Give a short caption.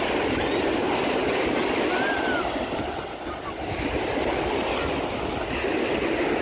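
Small ocean waves breaking and washing up the beach.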